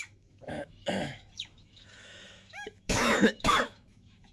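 Two loud, harsh coughs in quick succession about three seconds in, after a few softer short noises.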